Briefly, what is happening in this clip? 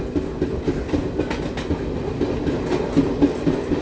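Indian Railways passenger train running after leaving the station, its wheels clattering over the rail joints in a fast, regular rhythm.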